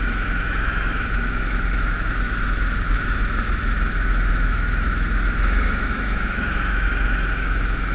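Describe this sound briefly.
31 hp Mud Buddy mud motor running steadily at cruising speed, pushing an 18-foot jon-style duck boat upriver: an even low rumble under a steady high buzz, with no change in engine speed.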